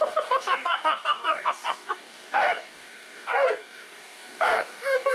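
Excited, high-pitched vocalising: a fast run of short yelps falling in pitch, then a few longer, arched calls about a second apart, over a faint steady hum.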